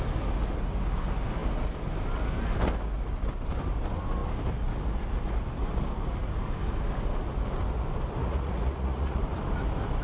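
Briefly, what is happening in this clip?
Loud, steady rush of wind and aircraft engine noise inside a jump plane's cabin with the door open, buffeting the microphone.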